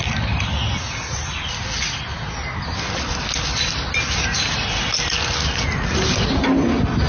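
A metal fork stirring diced tomato, onion and cilantro in a glass bowl: several sharp clicks of the fork against the glass, with a few short high squeaks, over a steady low hum.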